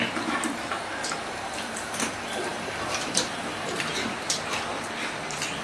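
Spoons clinking and scraping against bowls and a clay pot during a meal, with soft eating sounds: scattered light clicks at irregular intervals over a faint steady hum.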